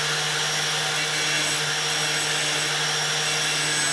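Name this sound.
angle grinder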